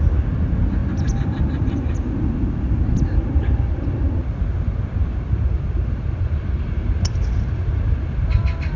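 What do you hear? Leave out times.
Wind rumbling on the microphone outdoors, an uneven low buffeting throughout.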